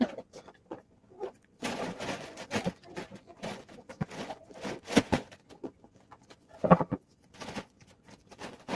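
Pine boards and a thin wooden stick being handled on a wooden workbench: irregular taps, knocks and short scrapes of wood on wood.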